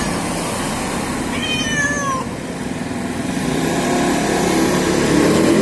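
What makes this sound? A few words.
cat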